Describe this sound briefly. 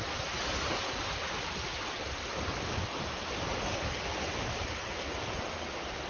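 Sea surf washing in and out around coastal rocks, a steady rushing wash with no single breaker standing out. Wind buffets the microphone, adding a low, uneven rumble.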